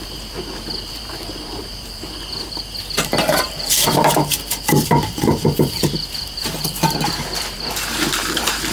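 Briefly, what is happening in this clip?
Hand digging blade striking into packed earth in quick runs of knocks.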